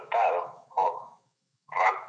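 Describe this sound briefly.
Speech: a voice talking in short phrases with brief pauses between them.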